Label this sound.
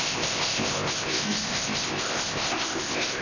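sanding block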